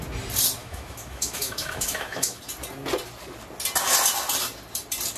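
Metal rails and fittings of a duo roller blind clinking and rattling as they are handled, an irregular run of clicks and knocks with a denser clatter about three and a half seconds in.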